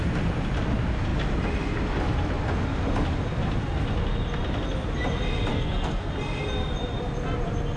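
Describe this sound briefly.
Steady low rumble and rattle of a moving vehicle in traffic.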